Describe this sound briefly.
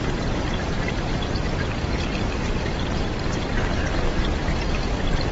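Creek water flowing through a gold sluice box, faint and steady, with a few light ticks.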